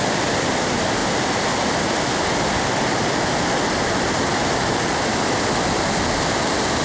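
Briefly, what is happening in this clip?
A steady, even rushing noise with no lines, beats or breaks in it.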